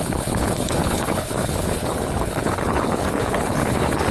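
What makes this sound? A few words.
bicycle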